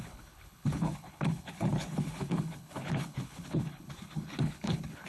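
Horse's hooves thudding on dry dirt in a steady rhythm, a little under two beats a second, starting about half a second in.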